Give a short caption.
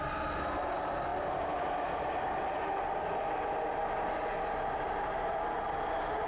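Interior sound of a rapidKL ART Mark III metro car running on its linear induction motors: steady rolling noise with an electric traction whine in several tones.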